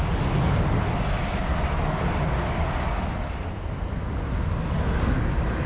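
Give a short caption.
London Overground Class 710 electric multiple unit running through the station, its wheels clicking over rail joints.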